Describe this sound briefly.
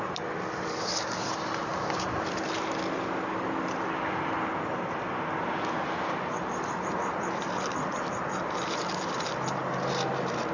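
Outdoor background: a steady low hum and rushing noise.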